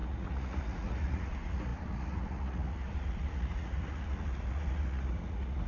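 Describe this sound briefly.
Wind buffeting the microphone over the steady low rumble of a moving pickup truck, heard from its open cargo bed.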